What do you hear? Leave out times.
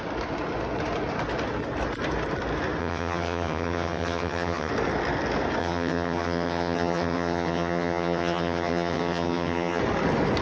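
Electric model train running on its track: a steady rolling noise of wheels and motor that grows louder as the cars come closer.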